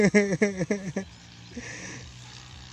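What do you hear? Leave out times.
A man's voice.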